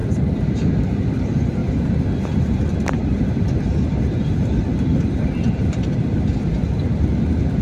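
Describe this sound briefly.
Steady low rumble of jet engine and airflow noise inside the cabin of an Airbus A320-family airliner descending on approach with its flaps extended.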